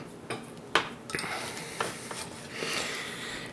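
A few faint, sharp clicks and light taps of small tools being handled and put down at a workbench after soldering, the loudest about a second in.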